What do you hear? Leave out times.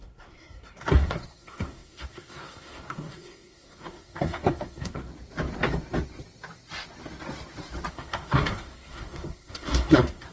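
Household items being rummaged through and sorted into a cardboard box: repeated knocks, clatters and rustles as things are picked up and dropped.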